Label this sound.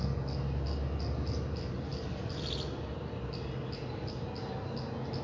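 cricket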